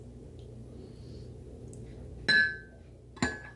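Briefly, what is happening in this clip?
Scattered clinks and taps on a dinner plate as seafood is handled by hand: four or five sharp hits.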